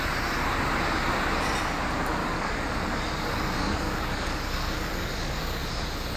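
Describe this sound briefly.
Outdoor ambience that changes in abrupt steps: a steady hiss.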